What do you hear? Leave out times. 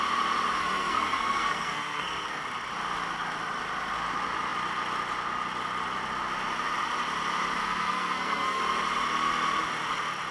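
Kart engine running under load.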